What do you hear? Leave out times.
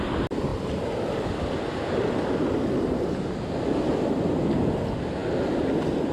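Ocean surf breaking and washing up the beach, swelling and easing in slow surges, with wind buffeting the microphone.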